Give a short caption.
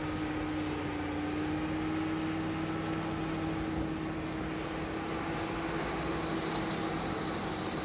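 Caterpillar D7 crawler bulldozer's diesel engine running under load as it pushes earth with its blade.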